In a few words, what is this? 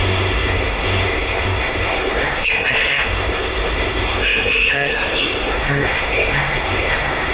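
songbird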